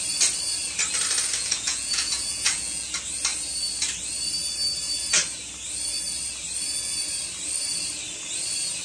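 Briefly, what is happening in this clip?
Small coaxial RC toy helicopter's electric motors and rotors whining steadily.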